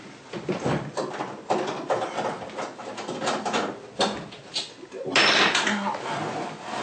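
Irregular knocks, clicks and rattles of an old GE over-the-range microwave being handled and shifted against its wall mount, with one louder scraping clatter a little past halfway.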